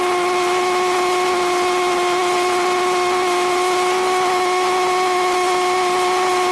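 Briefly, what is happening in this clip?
Stainless-steel valveless pulsejet running steadily on propane at reduced fuel pressure: a loud, continuous pitched drone whose pitch creeps up slightly as the engine heats.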